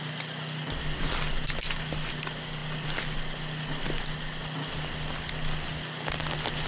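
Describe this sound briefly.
Campfire crackling.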